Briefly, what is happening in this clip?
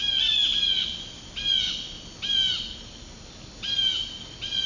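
A steady high-pitched insect drone runs throughout.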